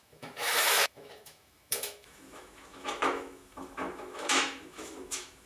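Small metal parts of a homemade compass tool being handled and set down on a metal workbench: a run of light clicks and scrapes, with a longer rub about half a second in and the sharpest click about four and a half seconds in.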